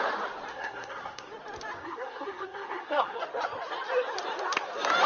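Studio audience laughing at a punchline, the laughter dying down to scattered chuckles and murmuring, then applause breaking out near the end.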